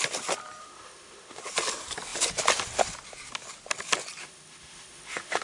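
Hard plastic toy dump truck being handled on sandy ground: scattered clicks and knocks of plastic parts as its tipper bed is lowered and the truck is moved.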